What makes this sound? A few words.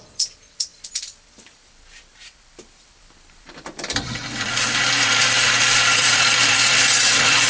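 pistol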